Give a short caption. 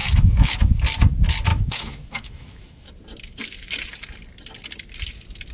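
Hand ratchet socket wrench clicking in quick runs as the bolts of a mini excavator's undercarriage cover are backed out, with pauses between runs.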